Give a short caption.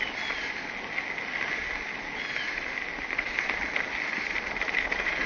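Mountain bike rolling over a dry dirt trail: tyre noise with small clicks and rattles over a steady high-pitched hiss. A few short bird chirps come and go.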